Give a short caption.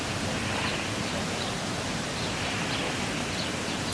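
Steady rushing of falling water from the Manavgat Waterfall.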